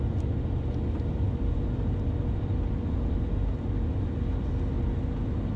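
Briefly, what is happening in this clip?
Steady road noise inside a moving car on a wet road: a low rumble of tyres and engine, with a faint steady hum over it.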